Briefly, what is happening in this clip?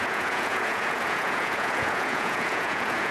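Audience applauding steadily in a large hall, with many hands clapping at once.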